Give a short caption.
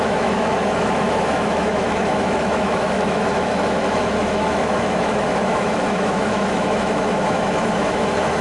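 Diamond DA40's single piston engine and propeller droning steadily in flight, heard inside the cockpit.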